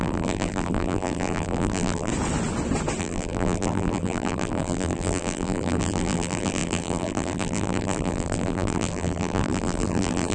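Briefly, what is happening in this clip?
Moving passenger train heard from inside at an open window: a steady, loud rumble of wheels on the rails mixed with rushing wind, with faint clicks of the wheels over the track.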